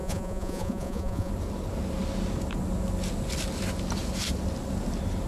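A few short rustles and light taps from a paper cutout being handled, glued and pressed onto a wooden wall, over a steady low background rumble.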